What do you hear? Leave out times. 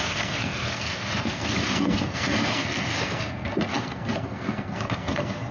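Crinkling of a plastic bag and packing material as a bagged speaker is handled inside a cardboard box.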